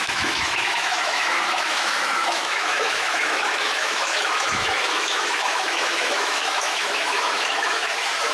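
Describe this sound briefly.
Water trickling and babbling steadily over rock into a pool.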